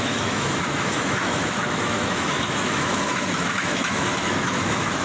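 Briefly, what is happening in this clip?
Machinery of a PE film recycling washing line running.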